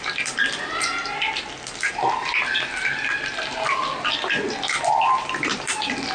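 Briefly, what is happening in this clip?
Masala-coated ivy gourd pieces deep-frying in hot oil in a stainless steel kadai: steady bubbling and sizzling, dotted with many small crackling pops as more pieces are dropped in.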